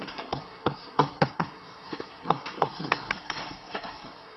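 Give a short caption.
Chalk writing on a blackboard: a quick, irregular series of light taps and clicks as the chalk strikes the board stroke by stroke.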